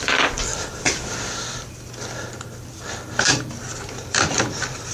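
A few light clicks and knocks of hands handling parts at the carburetor and air-cleaner mount of a Honda GX140 engine, with the loudest tap about three and a half seconds in.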